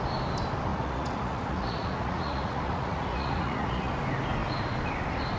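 Outdoor ambience with small birds chirping: short high notes repeating about once a second, a few quick falling trills near the end, over a steady hiss and low rumble.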